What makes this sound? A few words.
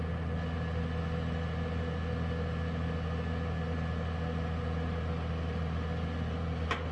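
excavator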